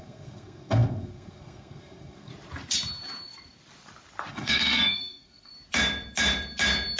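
Blacksmith's hammer striking glowing hot iron on an anvil. There is one ringing blow about two and a half seconds in, then a steady run of ringing blows, about two and a half a second, from about five and a half seconds in. A dull knock comes about half a second in.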